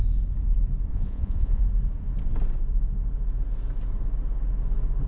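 Car driving on the road: a steady low rumble of road and engine noise.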